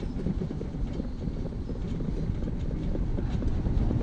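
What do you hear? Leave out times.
Shetland pony's hooves clip-clopping on a tarmac road as it pulls a light cart, with the cart's wheels and harness clattering along.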